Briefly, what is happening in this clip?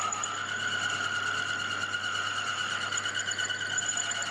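Metal lathe drilling out a bronze propeller hub with a twist drill fed from the tailstock, enlarging the bore toward 25 mm: a steady high-pitched whine from the cut, with overtones, over the lathe's low motor hum.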